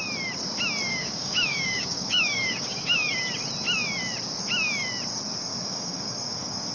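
Outdoor field ambience: a steady high insect trill, like crickets, with a bird calling a series of about seven downslurred whistled notes, roughly one every three quarters of a second, that stop about five and a half seconds in.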